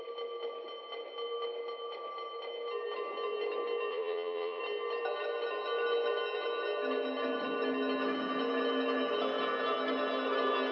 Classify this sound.
Sound effects > Other mechanisms, engines, machines